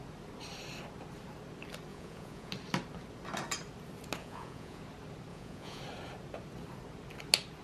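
Highlighter tips drawing short strokes across planner paper, a faint scratching, with several sharp clicks of highlighter caps coming off and going on and markers being set down on a hard tabletop.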